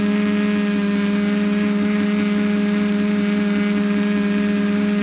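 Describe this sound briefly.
TBS Discovery quadcopter's Sunnysky brushless motors spinning 10x5 carbon props in a hover, a loud steady hum.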